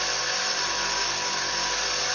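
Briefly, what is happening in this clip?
Electric power tool running steadily, polishing the steel tools of a Victorinox Swiss Army knife.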